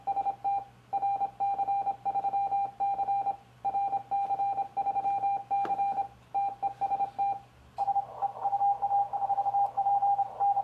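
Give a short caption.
Morse code sidetone of a Yaesu FT-1000MP transceiver sending CQ in CW on the 40 m band, a single pitch keyed on and off in three runs. Between the runs comes the hiss of the band through the receiver's narrow CW filter while the operator listens for replies.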